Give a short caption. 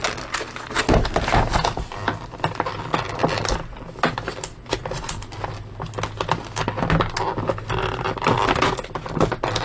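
Clear plastic action-figure packaging, a plastic bag and a clear plastic tray, crinkling and clicking irregularly as hands work the figure out of it, with quieter stretches in between.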